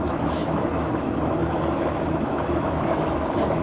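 Boat running under electric power at top speed: water rushing along the hull and churning in the wake, with a faint steady hum from an ePropulsion Spirit 1.0 Plus electric outboard and two Minn Kota trolling motors running flat out.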